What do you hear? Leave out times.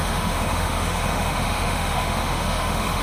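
Osaka OS-4GL-1 sugarcane harvester running steadily in the field, a constant low engine drone.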